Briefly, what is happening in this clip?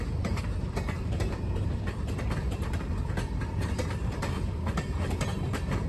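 Freight train cars rolling past at close range: covered hoppers, a tank car and open coal gondolas. Steel wheels on rail give a steady low rumble with a dense run of clicks and clacks as the wheels cross rail joints.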